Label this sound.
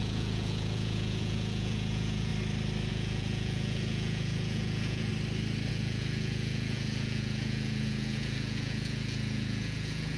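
lawn tractor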